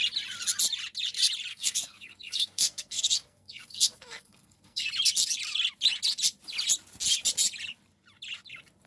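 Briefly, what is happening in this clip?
Budgerigars chattering and warbling, a busy stream of quick chirps and clicks that comes in bursts with short pauses.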